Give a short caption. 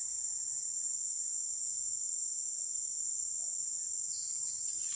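Steady high-pitched insect chorus of the forest.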